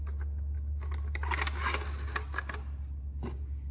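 Plastic clicks, scraping and rattling as 40mm grenade rounds are fed by hand into the loading port of a 3D-printed pump-action China Lake replica grenade launcher, over a steady low hum.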